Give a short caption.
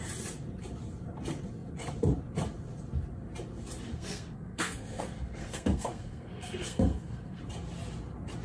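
Irregular soft knocks and clicks, scattered one or two at a time, over a steady low hum.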